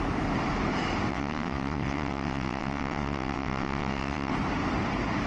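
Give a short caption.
Steady rushing roar of a tornado's wind.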